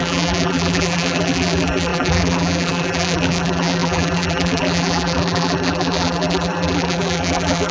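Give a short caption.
Floodwater released through a dam's open gates, rushing and churning below the spillway in a loud, steady roar of water.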